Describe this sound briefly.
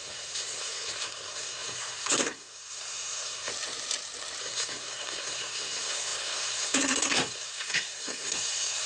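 Diced onion sizzling in olive oil in a stainless steel pot, stirred with a silicone spatula that scrapes softly over the bottom.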